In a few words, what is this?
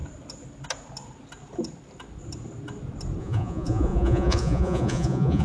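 turn signal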